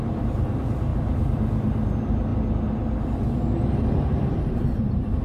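Semi truck's diesel engine running, heard from inside the cab as a steady low rumble.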